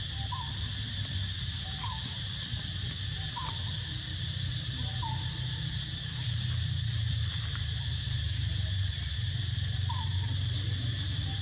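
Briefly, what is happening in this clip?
Steady high-pitched insect chorus with a low rumble underneath.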